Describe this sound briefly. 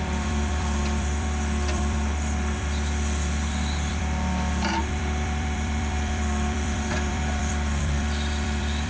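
Doosan DX55 mini excavator's Yanmar 4TNV diesel engine running steadily.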